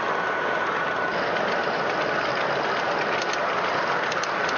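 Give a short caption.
Gauge 0 model trains rolling past on the layout.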